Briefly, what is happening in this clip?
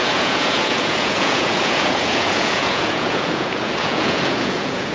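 Ocean surf washing on the shore.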